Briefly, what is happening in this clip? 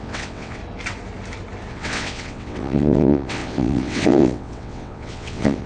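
Newspaper sheets rustling and crinkling as they are folded into strips and pressed flat by hand on a hard floor.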